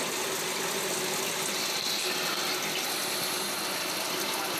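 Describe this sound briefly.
Aquarium filter running: a steady trickle of moving water with a faint low hum underneath.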